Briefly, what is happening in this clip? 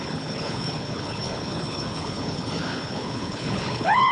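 Electric bumper cars running on the ride floor: a steady whine over rolling noise.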